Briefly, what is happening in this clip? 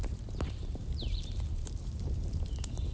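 Log campfire burning: a steady low rush of flames with scattered sharp crackles and pops.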